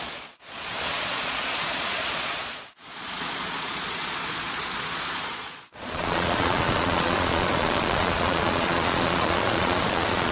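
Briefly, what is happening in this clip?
Waterfall rushing, a steady wash of water noise heard in four back-to-back clips, each fading in and out.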